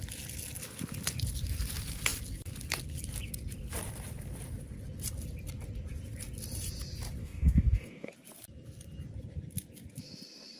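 Kitchen knife cutting and peeling shallots and garlic by hand: scattered light clicks and crackles of blade and dry papery skins, with one louder low thump about three quarters of the way through.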